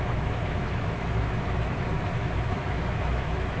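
Steady low rumbling background noise with a faint hiss, unchanging throughout, with no distinct sound events.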